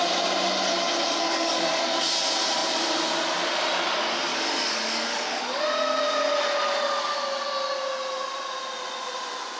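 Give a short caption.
Street traffic.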